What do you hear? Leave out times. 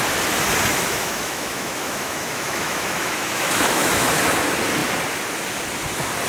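Small sea waves breaking and washing up a sandy beach.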